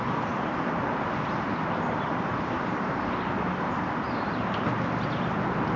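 Steady open-air noise on a lake: wind and water lapping around a boat, with no distinct events.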